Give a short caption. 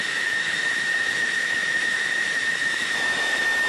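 F-16 Fighting Falcon's jet engine running at idle on the ground: a loud, steady high whine over a constant rush of noise.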